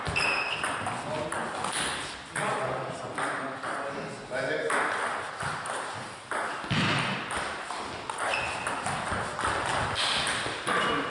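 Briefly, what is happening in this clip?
Table tennis ball played back and forth in doubles: a run of sharp clicks as the ball strikes the bats and bounces on the table, over several exchanges.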